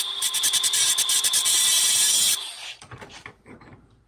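Handheld power tool with a flap disc grinding the outside of an exhaust pipe, a steady high whine with a rasping edge, cleaning the metal bare ready for welding. It cuts off about two seconds in, followed by light clicks and rustles of the pipe being handled in the vise.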